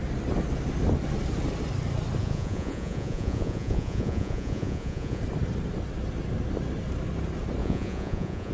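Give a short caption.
Motorcycle engine running while riding, its pitch rising and falling with the throttle, under steady wind buffeting on the microphone. Other vehicles pass by briefly a few times.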